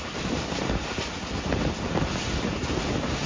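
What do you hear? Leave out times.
Passenger train running at speed: a steady rush of wheel and rail noise with clattering from the track.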